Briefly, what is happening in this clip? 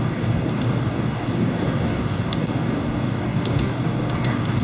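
Clusters of computer-mouse clicks over a steady low hum, with a few faint, short whines from the delta 3D printer's Z-axis stepper motor jogging the carriage; it is the only axis responding, because the X and Y stepper drivers are not properly connected to the board.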